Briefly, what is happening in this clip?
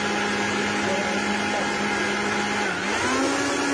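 Vitamix blender motor running hard, blending a smoothie of fruit, oats, almond milk and ice.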